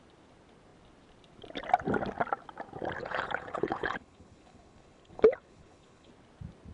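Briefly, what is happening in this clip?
Underwater gurgling, scraping and knocking as a diver handles a freshly speared fish: two stretches of noisy rustle early on, a sharp knock.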